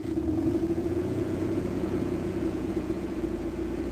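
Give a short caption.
Vehicle engine running steadily, with the revs picking up briefly a few times.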